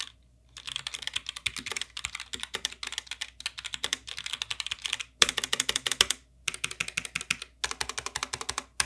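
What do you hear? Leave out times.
Fast typing on a Roccat Vulcan TKL keyboard with optical switches.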